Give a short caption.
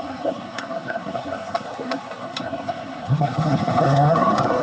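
Aquarium ambience beside a large kelp forest tank: a steady low hum with water gurgling, two short hissy rushes like bubbling, and scattered faint clicks.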